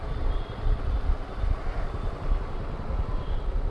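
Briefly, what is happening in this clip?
Motorcycle engines running in slow street traffic, with short horn toots from passing vehicles sounding again and again.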